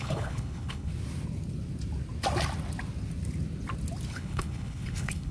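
Scattered light clicks and knocks from a plastic mesh eel trap being handled and turned over with a goby inside it, the loudest knock about two seconds in.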